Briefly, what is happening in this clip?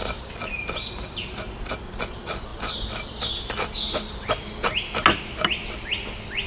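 Small birds chirping throughout, with sharp clicks and taps of a fork and knife on a wooden cutting board.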